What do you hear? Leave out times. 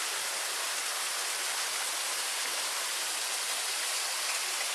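A small waterfall and stream splashing steadily over rocks.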